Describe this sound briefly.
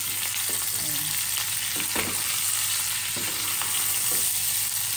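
Pork belly cubes and sliced onion sizzling in their own rendered fat in a nonstick pan, with no oil added, while a wooden spatula stirs them, scraping and knocking against the pan now and then.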